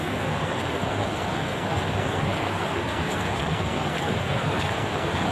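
Rushing water of a rocky river, a steady even rush with a few faint clicks.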